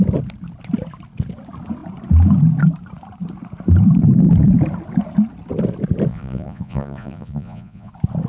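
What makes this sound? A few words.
underwater noise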